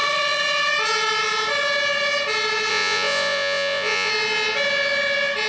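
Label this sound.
siren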